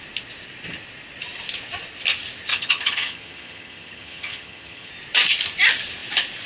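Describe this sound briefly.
Large dog nosing, pushing and crushing disposable cups on a hard floor to get at the treats.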